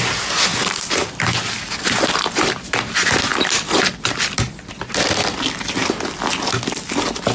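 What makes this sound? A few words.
slime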